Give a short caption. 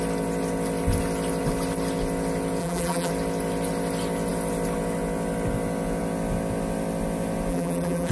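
Rust-remover liquid (Evapo-Rust) poured from a jug into a plastic tub over a submerged bayonet, over a steady hum, with a few brief clicks.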